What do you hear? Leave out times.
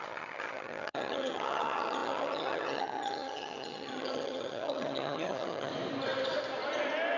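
A basketball bouncing on a hardwood gym floor during game play, with crowd and player voices and echo from the large hall.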